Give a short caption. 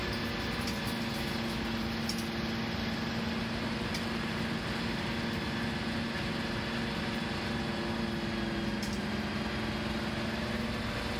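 Class 55 Deltic's two Napier Deltic two-stroke opposed-piston diesel engines working hard under power, the steady 'Napier thrash', heard from the locomotive's cab window.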